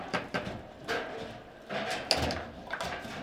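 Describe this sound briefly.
Table football (foosball) play: the ball striking the plastic players and table walls and the rods knocking, in sharp, irregular clacks.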